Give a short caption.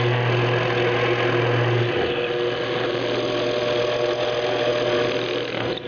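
Drill press running, its bit boring a face-dot position marker hole into a wooden guitar neck: a steady motor hum under the noise of the bit cutting wood.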